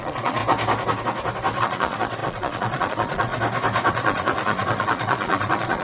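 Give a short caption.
Ballpoint pen hatching on paper.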